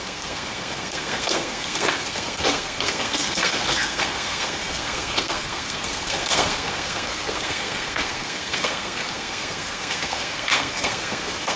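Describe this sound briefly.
Steady rain falling, with louder single drops striking close by at irregular intervals.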